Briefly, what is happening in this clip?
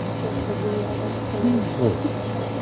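Steady high-pitched chirring of insects, over a low steady hum.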